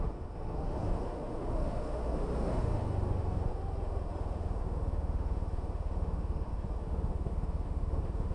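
A motor vehicle running steadily on the road: a continuous low rumble with no break.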